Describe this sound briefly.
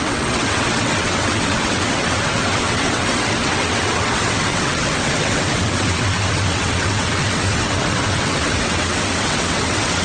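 Automatic rollover car wash running: red rotating brushes scrubbing a small car while water sprays over it, a loud steady rush of water and brush noise with a low hum underneath.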